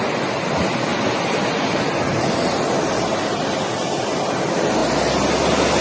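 Floodwater of an overflowing river rushing past, a steady noise of fast-moving water that grows a little louder near the end.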